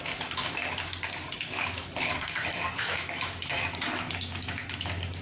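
Mustard seeds, fenugreek and dried red chillies crackling and spluttering in hot oil in a clay pot, while a steel spoon stirs and scrapes against the pot in quick, irregular clicks.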